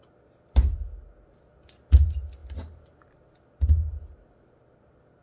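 Dull handling thumps with small clicks as a heavy assembled LiFePO4 battery pack is turned over by hand and knocked against the work mat: three thumps, each dying away within about half a second.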